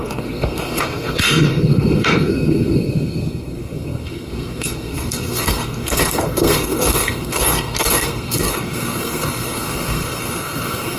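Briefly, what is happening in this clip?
A utensil stirring dried shrimp and pecans in a stainless steel pan: sharp knocks against the pan.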